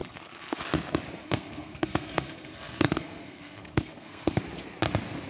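Aerial fireworks shells bursting in an irregular string of sharp bangs, about two or three a second.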